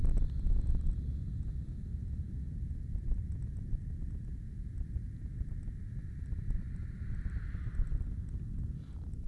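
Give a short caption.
Loud, steady low rumble of wind and movement on a moving action camera's built-in microphone, broken by frequent irregular knocks and rattles.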